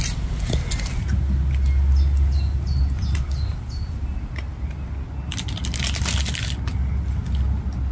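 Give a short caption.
Wood fire in a small Lixada twig-burning stove crackling with sharp clicks as sticks are fed in.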